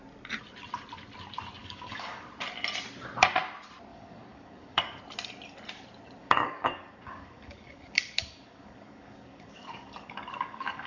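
Drink mixing: liquid poured into a glass over ice, with several sharp clinks of glass and a metal measuring cup, the loudest at about 3.5, 6.5 and 8.5 seconds in. Near the end, sparkling water is poured from a bottle into the glass.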